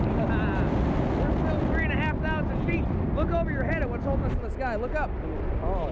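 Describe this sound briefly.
Wind buffeting the microphone during a tandem parachute descent under an open canopy, a steady low rumble, with voices talking over it.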